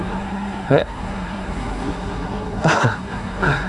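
Bow-mounted electric trolling motor on a bass boat running with a steady hum. A short startled voice cuts in about a second in, and laughter comes near the end.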